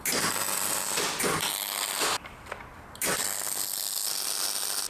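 MIG welder arc running on aluminium angle in two welds of about two seconds each, with a steady low hum underneath.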